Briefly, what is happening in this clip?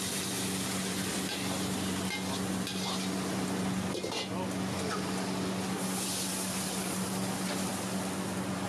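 Wok stir-frying over a high gas flame: a steady loud rush of burner and cooking under the ladle working the wok.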